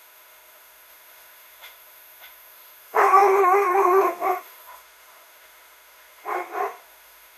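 A dog calling out: one loud, wavering call lasting about a second and a half, then two short calls close together near the end.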